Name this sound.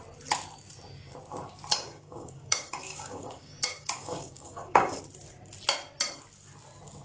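spoon and bowl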